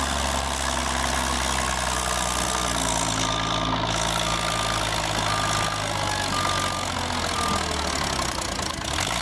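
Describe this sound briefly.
Cockshutt 40 tractor's six-cylinder engine working hard while pulling a weight-transfer sled, running steadily with its pitch slowly dropping as the load pulls it down.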